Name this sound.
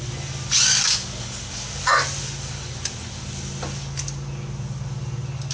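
motor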